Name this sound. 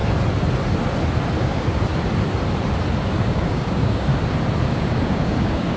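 river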